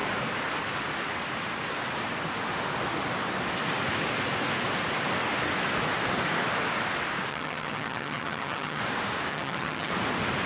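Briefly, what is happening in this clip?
Steady rushing noise of a motorboat under way.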